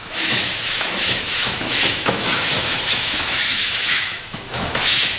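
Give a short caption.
A large painted canvas unrolling off a cardboard tube as it is pushed across a concrete floor: a rough rubbing, scraping noise that comes in several long pushes.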